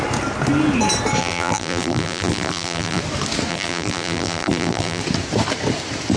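Hooves of saddled pack horses walking on a dry dirt trail: irregular clip-clop knocks, the loudest about two seconds in.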